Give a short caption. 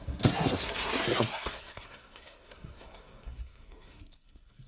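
Water splashing and sharp metal clicks and rattles as a northern pike is grabbed at the boat's side with a metal fish lip-grip and lifted.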